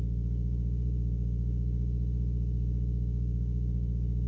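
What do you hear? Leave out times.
Subaru Crosstrek's flat-four engine idling steadily through a Nameless Performance 5-inch muffler: an even, low drone from the exhaust with no revving.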